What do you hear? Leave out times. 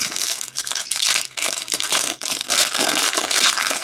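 A foil trading card pack being torn open.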